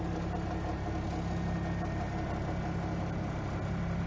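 John Deere F1145 front mower's Yanmar diesel engine running steadily at idle, heard from inside its cab, where it is a little loud.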